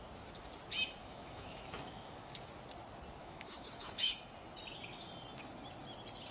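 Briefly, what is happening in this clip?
Small songbirds singing.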